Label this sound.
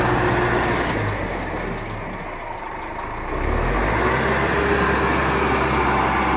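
tractor engine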